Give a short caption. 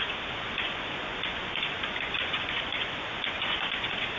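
Typing on a computer keyboard: faint, irregular key taps, some in quick little runs.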